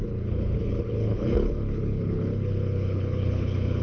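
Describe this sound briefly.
Porsche sports car's flat engine and exhaust under hard acceleration, the revs climbing again and again, with a brief sharp break at each upshift.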